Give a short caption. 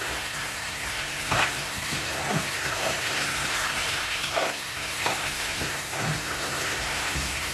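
Chicken pieces and tomatoes sizzling steadily in hot oil in a metal karahi, with a spatula scraping and knocking against the pan a few times.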